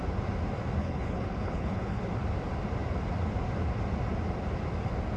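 Steady low rumble of idling engines heard from inside a stationary car's cabin.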